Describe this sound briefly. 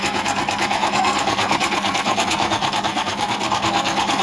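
Small engine on a salvage barge running steadily, with a fast, even rattle and no change in speed.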